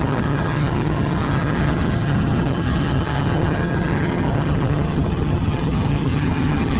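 Kawasaki Ninja 250R's parallel-twin engine running hard through an aftermarket WRX exhaust while the bike is ridden at speed, mixed with wind rush on the bike-mounted microphone.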